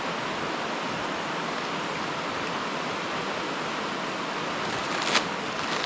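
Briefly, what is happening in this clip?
Steady rush of running stream water.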